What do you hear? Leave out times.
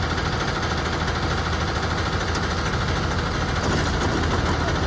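School bus engine idling steadily with a low hum.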